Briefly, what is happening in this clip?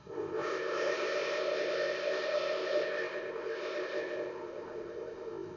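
Steam locomotive's chime whistle blowing one long blast, several notes sounding together as a chord over a rush of steam hiss.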